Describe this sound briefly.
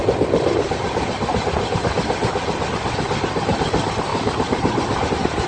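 Running noise of an Indian Railways express train heard from on board while under way: a steady, loud rumble and rattle of wheels on track and coach.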